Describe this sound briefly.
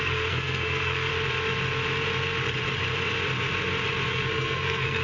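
Onboard sound of a small racing car's engine held at high revs at racing speed, its pitch dipping and rising slightly through the turns.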